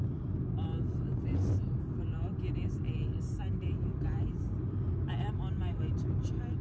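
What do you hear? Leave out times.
Steady low road and engine rumble of a moving car, heard from inside the cabin, with a voice faintly over it.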